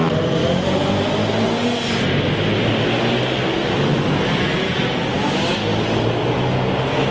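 Pit bike engines revving hard on an indoor track, their pitch rising and falling with the throttle, with rising sweeps near the start and again about halfway through.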